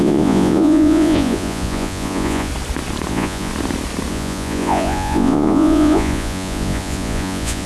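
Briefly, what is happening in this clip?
Kittens meowing in short calls that rise and fall, scattered through the stretch.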